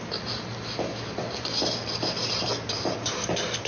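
Handling noise close to the microphone: a run of small, irregular clicks and rustles.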